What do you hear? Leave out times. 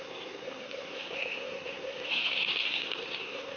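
Underwater crackling and fizzing picked up through a fishing camera's waterproof housing, over a steady hum.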